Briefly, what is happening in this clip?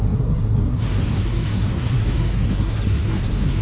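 Steady low rumble of spray booth fans, with a few light clicks early on.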